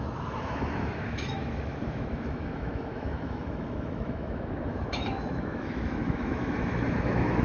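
A VIA Rail train approaches as a steady low rumble that grows louder, with a low engine drone building near the end.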